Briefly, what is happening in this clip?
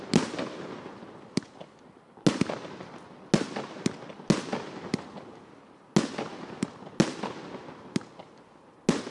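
Primed Pyrotechnics 'High Stakes' 19-shot consumer firework barrage firing.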